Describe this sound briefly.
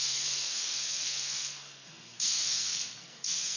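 Sagola detail touch-up spray gun with a 1.0 mm tip spraying paint.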